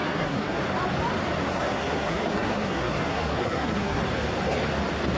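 Street traffic: the steady noise of a queue of slow-moving and idling cars, with indistinct voices of passers-by, a little more prominent near the end.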